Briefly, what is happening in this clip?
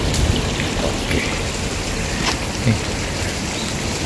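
A steady rustling hiss with a few faint clicks and taps spread through it.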